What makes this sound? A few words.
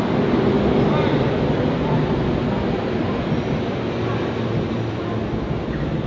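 traffic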